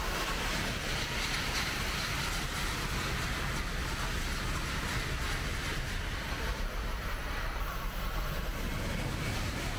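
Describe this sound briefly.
Tokaido Shinkansen bullet trains passing through the station at full speed without stopping: a loud, steady rush of air and wheel-on-rail noise. The sound shifts abruptly a few times.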